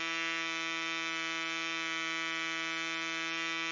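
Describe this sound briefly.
PAW 1.49 cc two-stroke model diesel engine turning an 8x4 propeller, running flat out as a steady buzz.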